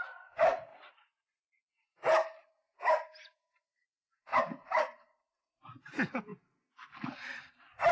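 A dog barking in repeated short, sharp barks, one every second or so, after its owner drives away.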